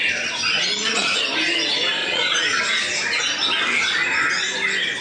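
White-rumped shamas (murai batu) singing in their cages, a dense, unbroken tangle of rapid whistles and chatter from several birds at once.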